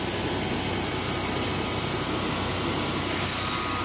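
Early-generation Generac home standby generator engine running steadily. A faint high whine comes in about three and a half seconds in.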